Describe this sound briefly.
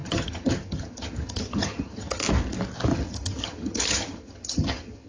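Clear slime being kneaded, stretched and pressed flat on a tabletop by hand, giving irregular crackling and popping.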